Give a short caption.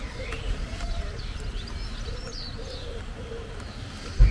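Pigeons cooing in repeated short phrases, with small birds chirping over steady low background noise.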